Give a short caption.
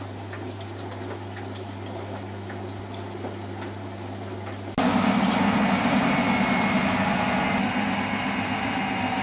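Samsung Eco Bubble front-loading washing machine running a wash.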